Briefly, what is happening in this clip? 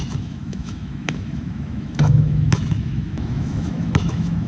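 A Nike Jordan Hyper Grip 4P basketball bouncing on a court: about eight sharp, separate impacts, irregularly spaced, over a steady low background rumble.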